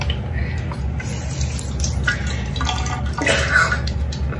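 Water dripping and splashing at a bathroom sink as wet hands rub a bar of soap into a lather, over a steady low hum.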